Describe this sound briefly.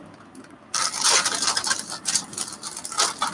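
A clear plastic bag holding a model kit's plastic sprues crinkles and rustles as it is lifted and handled. The rustling comes in irregular spells with a few sharper crackles, and gets busier later on.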